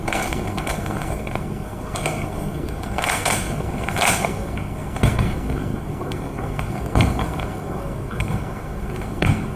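Plastic 3x3 Rubik's cube being scrambled: irregular sharp clicks as its layers are twisted, spaced a second or so apart, the loudest about three and a half seconds in.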